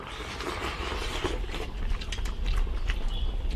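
People slurping soup and chewing from bowls, with many small wet clicks, over the steady bubbling of the stew simmering in the wok.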